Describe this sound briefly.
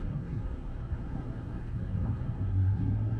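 Street traffic: a steady low rumble with cars passing in the lanes alongside.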